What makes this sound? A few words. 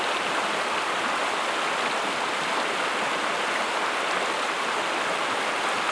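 stream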